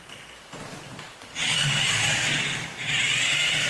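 A balancing robot's two small geared motors whirring in two short spurts, about one and a half seconds in and again about a second later, as they drive the wheels to keep the robot upright.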